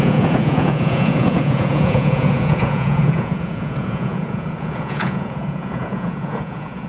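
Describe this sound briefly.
Diesel-electric locomotive and its passenger coaches passing close by: a steady deep rumble of engine and wheels on the rails.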